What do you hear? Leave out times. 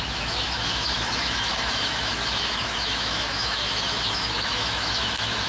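Outdoor ambience: a steady low rumble with faint, dense bird chirping above it.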